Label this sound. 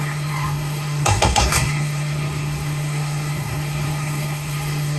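ladle on pan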